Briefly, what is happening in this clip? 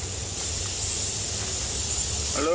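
Garden insects buzzing steadily in a high, even tone over a low rumble.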